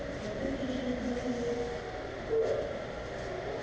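A steady low rumble, with a brief louder sound about two and a half seconds in.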